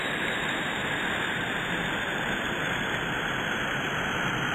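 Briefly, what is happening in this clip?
Steady loud rushing of a waterfall, a dense hiss whose brightest part slowly sinks in pitch.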